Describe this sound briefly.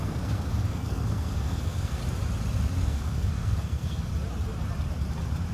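Steady low rumble of motorcycle and vehicle engines with road traffic.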